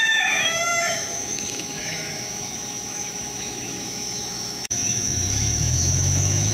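A single bird call, about a second long, near the start, over a steady high insect drone. About four and a half seconds in, the sound cuts with a click to a low steady hum.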